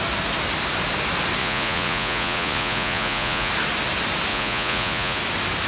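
Steady, even hiss of background noise with no distinct calls, footsteps or knocks standing out.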